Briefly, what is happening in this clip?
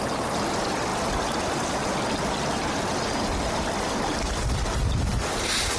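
Steady outdoor rushing noise.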